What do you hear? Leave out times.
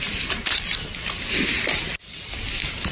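Dry leaf litter rustling and crackling, with scattered sharp snaps and clicks, as someone moves through it and handles it while picking mushrooms.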